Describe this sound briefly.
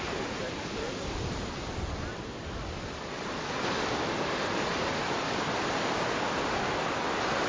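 Ocean surf breaking and washing up the beach.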